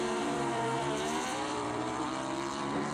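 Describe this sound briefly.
Two drag-racing motorcycles launching off the line and accelerating down the strip.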